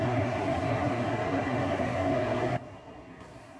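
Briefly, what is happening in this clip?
Armstrong Ultra 90 gas furnace running with its newly replaced draft inducer fan motor and the burners lit: a steady whir with a low hum and a held tone, working normally after the repair.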